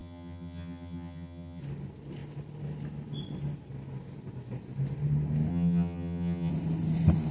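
A vehicle's low engine rumble, growing gradually louder as it approaches.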